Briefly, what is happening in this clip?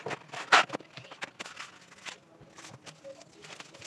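A long strip of sandpaper being handled and dragged across a workbench.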